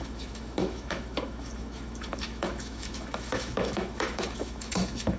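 About ten light, irregular taps and clicks of small hands, a spoon and bits of food on a plastic high chair tray and plate, several coming in quick succession in the second half.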